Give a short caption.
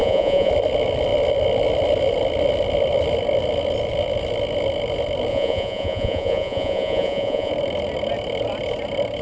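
Wind and riding noise picked up by a handlebar-mounted camera on a cyclocross bike rolling over grass.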